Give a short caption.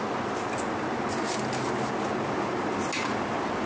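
A metal spoon stirring salt into water in a glass mug, clinking and scraping rapidly against the glass.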